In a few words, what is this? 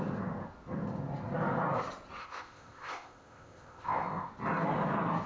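dog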